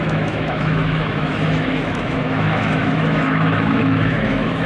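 Avro Lancaster's four Rolls-Royce Merlin V12 piston engines droning steadily as the bomber flies overhead, swelling a little louder about three and a half seconds in.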